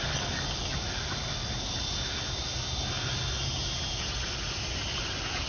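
Steady woodland ambience: a constant high insect trill over a low, even rumble.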